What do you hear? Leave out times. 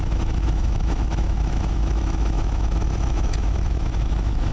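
4BT Cummins four-cylinder turbo diesel in a 1971 Dodge pickup, heard from inside the cab while cruising: a loud, steady, distorted engine drone. Over it a thin, high turbocharger whistle slowly falls in pitch.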